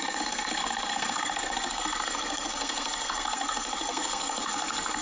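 A car's HVAC blower motor at the end of its life, running with a fast, even rattle, like a fan hitting something as the worn blower rattles around. Played back through a phone speaker, so it sounds thin with no bass.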